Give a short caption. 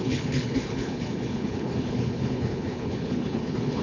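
Passenger coaches of an Indian Railways express train rolling past close by: a steady, loud rumble of steel wheels on rail with scattered clicks from the wheels.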